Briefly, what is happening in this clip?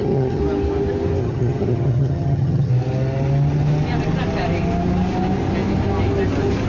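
Ikarus 415T trolleybus riding under way, heard from inside.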